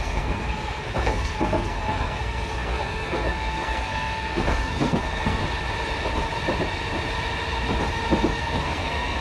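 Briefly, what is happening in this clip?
Chikuho Electric Railway 3000 series car's nose-suspended (tsurikake) traction motors groaning at speed, heard inside the car through open windows.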